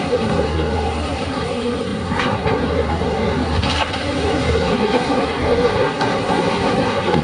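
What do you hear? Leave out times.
JCB crawler excavator's diesel engine running under load as it digs and swings, with a few short knocks as soil is tipped from the bucket into the steel bed of a dump truck.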